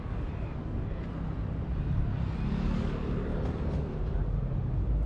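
Road traffic on a city street: a vehicle passes close by, swelling to its loudest about halfway through, over a steady low engine rumble that grows deeper near the end.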